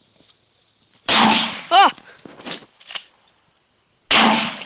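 Shotgun fired twice outdoors, the two shots about three seconds apart, each ringing off briefly. A short cry comes just after the first shot.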